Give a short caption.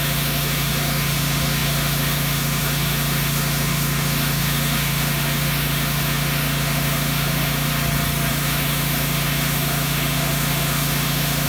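Pressure washer running steadily, with a low hum under the hiss of its high-pressure jet spraying onto the concrete, without a break.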